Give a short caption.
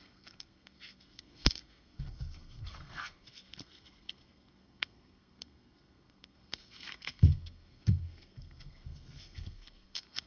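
A trading card pack's wrapper being torn open and crinkled, among scattered clicks and taps of cards being handled.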